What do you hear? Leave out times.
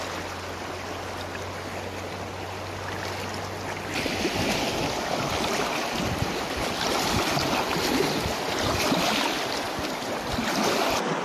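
Fast-flowing water of the Bistrița river rushing steadily.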